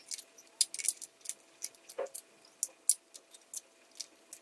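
Scissors snipping thin aluminium sheet cut from a soda can: a string of faint, irregular small clicks, about three a second.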